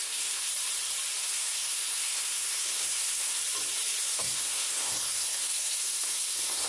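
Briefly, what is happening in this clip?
Raw mutton pieces sizzling steadily in hot oil with sliced onions, being seared.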